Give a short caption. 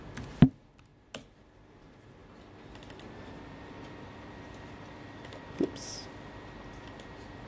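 Scattered clicks and taps of a laptop keyboard and mouse.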